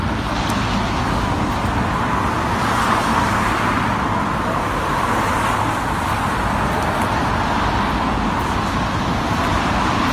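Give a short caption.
Steady road traffic.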